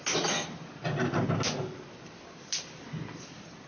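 Light handling noises of wire and small metal guitar hardware: a few scattered clicks and clinks with soft rustling, the sharpest click about three-quarters of the way through.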